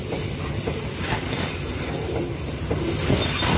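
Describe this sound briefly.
Babaranjang coal train's gondola wagons rolling past at close range on a sharp downhill curve: continuous wheel-on-rail noise with repeated clacks and wheel squeal, and a hiss that fits the hard braking this curve demands.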